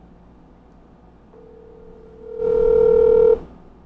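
Telephone ringback tone of an outgoing call on a smartphone: one steady tone about two seconds long, faint at first, then much louder for its last second, before it cuts off suddenly.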